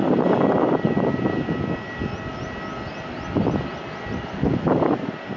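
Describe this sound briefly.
Airbus A330-300's Rolls-Royce Trent 700 engines on final approach, a steady whine of the fans, with landing gear down. Gusty wind noise on the microphone rises and falls over it.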